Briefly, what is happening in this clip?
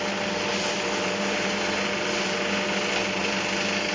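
Jet 16-32 Plus drum sander running steadily just after being switched on: a constant machine hum with a couple of steady tones over a broad hiss.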